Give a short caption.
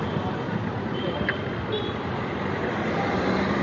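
Busy street traffic ambience: engines of passing cars and motorbikes with people's voices in the background.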